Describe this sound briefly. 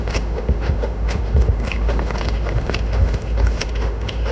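Close-miked chewing and biting of mutton curry and rice: a steady run of small crunches and mouth clicks, with a few sharper, louder bites along the way.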